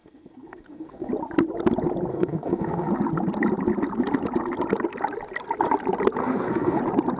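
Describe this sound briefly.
Stream water rushing over a stony bed, heard underwater through an SJ4000 action camera's waterproof housing as a dense, low rumbling gurgle, lowered in pitch by half-speed slow motion.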